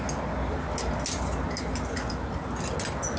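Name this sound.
carabiner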